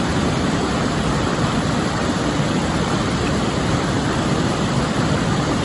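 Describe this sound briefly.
Steady rush of a small creek waterfall cascading over rock ledges.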